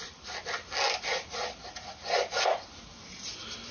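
The edge of a small MDF piece being shaved down by hand with a hand tool: a run of about eight short rubbing strokes, the loudest about two and a half seconds in, stopping near three seconds.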